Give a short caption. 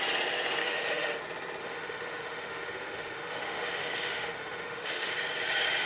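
Spindle gouge cutting a spinning wood blank on a lathe: a rasping hiss of shavings that swells and eases in several passes as the tool is worked around the rounded end.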